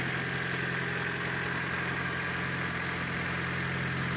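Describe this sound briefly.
Freshly rebuilt Honda Civic 1.5 16-valve four-cylinder engine idling steadily and evenly, running trouble-free after its rebuild.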